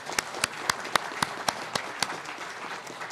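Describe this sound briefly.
A large hall audience applauding.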